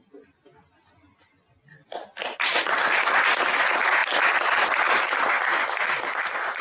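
Audience applauding at the close of a talk: a few first claps about two seconds in, then steady clapping from many hands, tailing off near the end.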